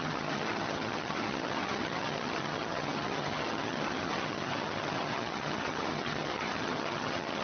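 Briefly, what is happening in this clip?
Small rocky stream flowing steadily, an even rush of water.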